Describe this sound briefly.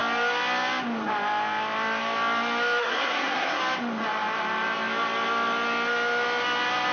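Renault Clio Sport's four-cylinder engine at full race effort, heard from inside the cabin: it revs up hard again and again, each climb cut by a short break at the gear change, with the revs falling and blipping through downshifts into the bends.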